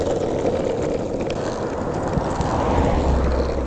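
Longboard wheels rolling on asphalt, a steady rumble that grows deeper and a little louder about three seconds in.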